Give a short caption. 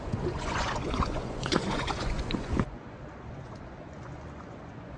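River water running and splashing close by, uneven with sharp little splashes.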